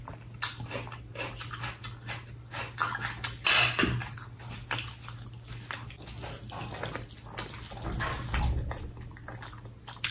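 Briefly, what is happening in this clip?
Close-up eating sounds of rice and chicken liver curry eaten by hand: wet chewing and lip smacks, with squishing as fingers mix the rice into the gravy.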